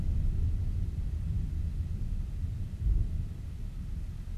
Luttons, UK - inside church ... outside approaching thunderstorm ...
inside church ... outside approaching thunderstorm ... open lavalier mics on T bar on mini tripod ... background noise ...
Malton, UK, 26 July 2018